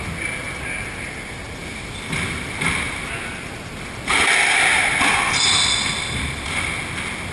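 Squash ball being struck and hitting the walls, ringing in the enclosed court: a couple of lighter knocks, then one loud smack about four seconds in. Sneakers squeak briefly on the hardwood floor soon after.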